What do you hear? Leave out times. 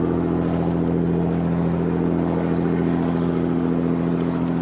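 Steady low engine drone of ship's engines across the harbour, a hum made of several even tones.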